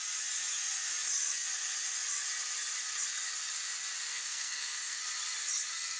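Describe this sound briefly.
Homemade band sawmill running its blade through a log.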